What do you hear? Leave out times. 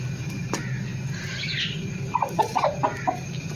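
Rooster clucking.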